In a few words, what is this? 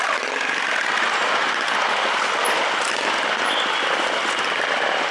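motorcycle engine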